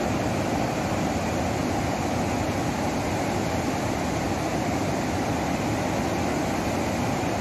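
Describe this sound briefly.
Floodwater rushing steadily through the open spillway gates of Hirakud Dam and crashing into the churning pool below.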